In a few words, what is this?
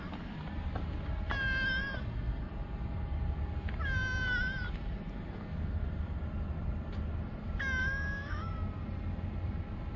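cat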